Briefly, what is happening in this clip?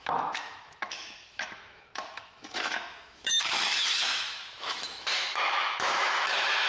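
Hammer blows on a box-end wrench, driving a rusted, seized wheel-cylinder bolt on a steel drum-brake backing plate, the plate ringing after each strike.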